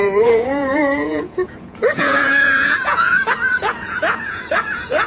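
Laughter: a drawn-out voice wobbling in pitch, then a run of short, high, rising squeals of laughter about two a second.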